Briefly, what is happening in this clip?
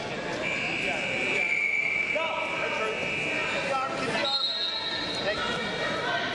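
Voices calling out in a large hall.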